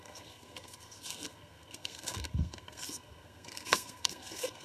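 Handling noise from a VHS tape: the cassette being taken from its cardboard sleeve and turned over in the hand, with rustling and scraping, a dull thump about halfway through, and a few sharp plastic clicks near the end.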